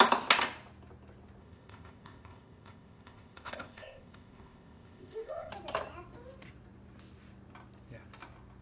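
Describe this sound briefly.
Eggs faintly sizzling in a nonstick frying pan.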